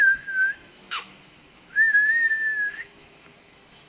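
A person whistling to call a rooster: a short whistle, a sharp click about a second in, then a longer, nearly level whistle of about a second.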